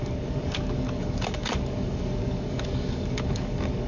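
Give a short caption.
Fingers picking and peeling black tape off a plastic gear shift knob, giving scattered small clicks and crackles over a steady low hum.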